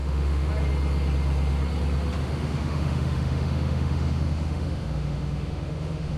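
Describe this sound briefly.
Ford F-150 pickup's engine running as the truck creeps out at low speed.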